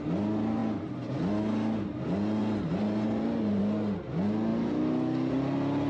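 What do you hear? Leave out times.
Big-block V8 of a 1978 Ford F-250 prerunner, heard from inside the cab, revving up and easing off again and again as the truck is driven.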